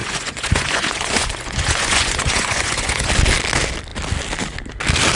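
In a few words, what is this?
plastic bag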